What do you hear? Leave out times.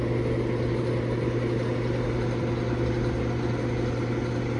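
A steady low hum made of several even, unchanging tones.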